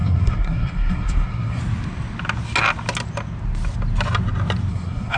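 Light clicks and taps of a plastic turn-signal bracket and the signal's wire connectors being handled as the wires are threaded through the bracket, a cluster about halfway through and another near the end, over a steady low rumble.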